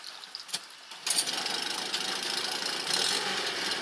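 2002 Honda BF6 four-stroke outboard motor: its sound falls low for about a second, then comes back abruptly and runs on steadily.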